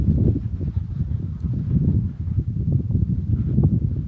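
Paws of a borzoi and Italian greyhounds thudding on sand as the dogs gallop and play close by, a dense, irregular run of low thuds.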